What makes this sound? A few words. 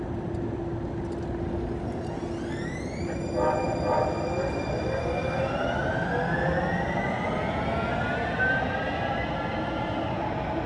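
light-rail train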